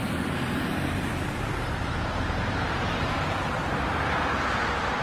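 Steady low hum of a car's engine and road noise heard from inside the cabin, as a dashcam picks it up in city traffic, with the hiss of traffic growing slightly near the end.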